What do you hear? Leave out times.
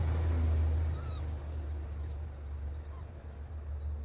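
Outdoor ambience.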